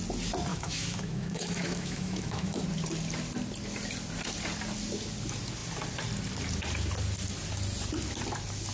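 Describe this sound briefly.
Water trickling from a plastic bottle onto rockwool seed cubes in plastic trays, wetting the dry cubes, with many small scattered clicks and taps over a low steady hum.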